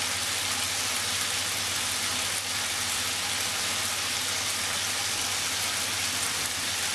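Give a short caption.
Pork belly, okra and onion sizzling in a frying pan, a steady frying hiss.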